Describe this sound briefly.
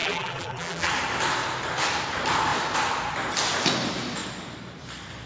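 Table tennis ball being hit back and forth in rallies: repeated sharp clicks of the ball on the bats and the table, in runs with short gaps between points.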